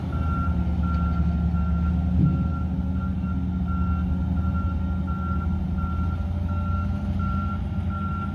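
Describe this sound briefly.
Galion motor grader's diesel engine running under load.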